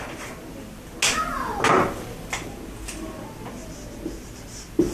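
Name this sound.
marker pen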